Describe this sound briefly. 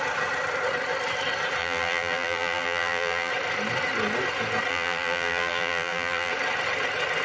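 Car engine idling steadily with the hood open, making a noise the owner says is not normal.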